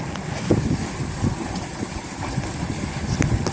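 Wind noise on the microphone aboard a small trimaran under sail: a steady low rumble, with a few faint light knocks.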